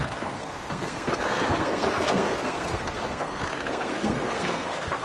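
Water sloshing and lapping against a small boat's hull, a steady wash of noise that swells a little about one and a half seconds in.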